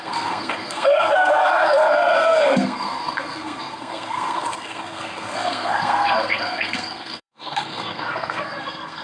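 A rooster crows once, a long call about half a second in and the loudest sound here. Chickens cluck and call more faintly through the rest.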